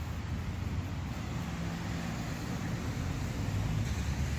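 Steady noise of road traffic, cars driving on a wet road, with a low rumble underneath.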